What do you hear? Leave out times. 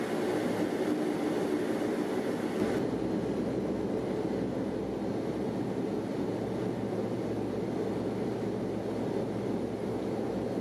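Cabin noise inside a Bombardier Q400 turboprop while it taxis: a steady drone from its two Pratt & Whitney Canada PW150A engines and propellers.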